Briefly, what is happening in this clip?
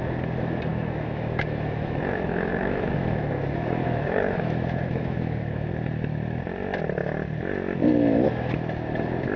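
Dirt bike engine running while being ridden along a rough trail, the revs rising and falling as the rider works the throttle.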